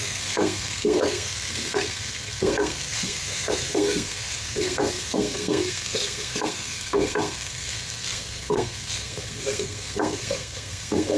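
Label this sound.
stirring food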